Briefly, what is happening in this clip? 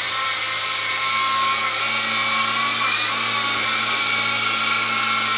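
Syma S37 Raptor remote-control helicopter hovering, its electric motors and rotor blades making a steady high-pitched whine.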